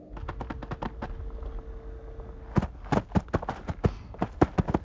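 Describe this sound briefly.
Foley footsteps for a bear cub, made by leather-gloved hands patting and pressing on a dirt-and-sand floor.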